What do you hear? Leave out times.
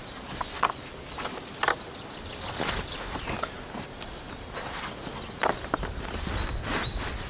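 Folding solar panel being packed into its fabric carry case: a few sharp clicks and knocks as the panel and case are handled.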